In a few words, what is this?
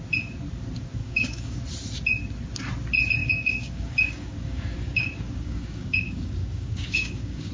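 EKG machine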